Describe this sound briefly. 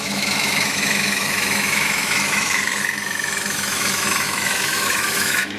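Wood lathe motor humming while a turning tool shaves the spinning ash bowl blank: a steady rasping hiss of the cut over the motor's hum. These are light smoothing cuts to take a bumpy surface down by a millimetre or two.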